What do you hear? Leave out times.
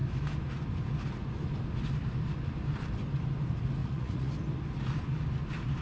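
Steady low machine hum throughout, with faint scattered rustles and small clicks of a paper shop towel wiping spilled oil off a motorcycle's engine case around the oil filter mount.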